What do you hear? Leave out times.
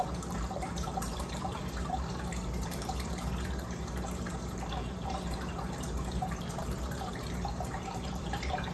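Aquarium air stone bubbling steadily, a soft trickling and dripping of water over a low steady hum.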